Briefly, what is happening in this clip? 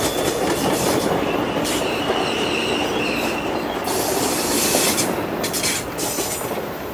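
Passenger train cars rolling past close by: steady wheel-on-rail noise with clicks over the rail joints and a high wheel squeal that comes and goes.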